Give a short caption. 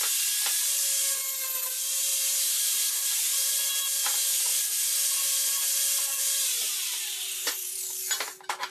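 Angle grinder grinding steel angle iron: a steady motor whine under a grinding hiss.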